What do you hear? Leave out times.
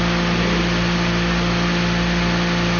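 Steady electrical hum with a faint even hiss: room tone with no other distinct sound.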